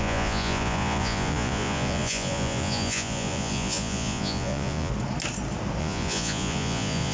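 Machete chopping at a moringa tree's thin trunk: six short, sharp strikes of the blade on the wood, roughly a second apart and not quite evenly spaced.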